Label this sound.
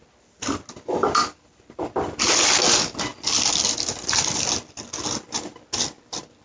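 plastic bag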